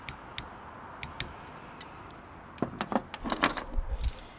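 A few sharp clicks from a torque wrench tightening a small bolt in the first second and a half, then a loud clatter of metal and hard plastic from about three seconds in as the wrench is set down on the steel bench top and the bolted 3D-printed specimens are gathered up, jangling against each other.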